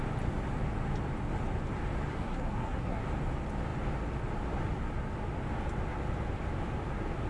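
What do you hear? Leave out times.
Heavy truck driving at motorway speed, heard inside the cab: steady engine and road noise, mostly low-pitched, with no change through the stretch.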